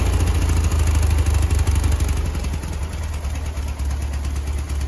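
A freshly built 2110cc air-cooled VW flat-four in a 1971 Beetle idling steadily, heard at the tailpipe of its homemade quiet-pack exhaust with a Magnaflow turbo-style muffler. It gives a low, even exhaust note and is quiet, with no valve chatter, as the new engine's solid lifters are still tight.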